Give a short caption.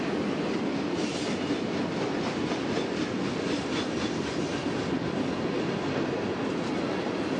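Freight train passing close by.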